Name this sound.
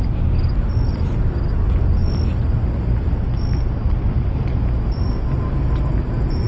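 cricket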